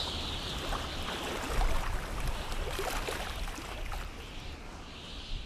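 Outdoor ambience on the water: wind rumbling on the microphone with a lapping, gurgling water hiss and small ticks, growing fainter near the end.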